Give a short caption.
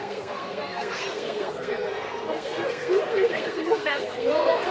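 Many voices of children and adults chattering at once in a large hall, with no single voice standing out.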